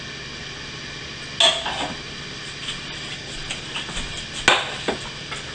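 Dishes being handled on a kitchen countertop: a sharp knock about one and a half seconds in, light clinks, then a louder clack of a ceramic plate being set down on the counter near the end.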